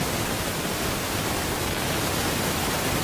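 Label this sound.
static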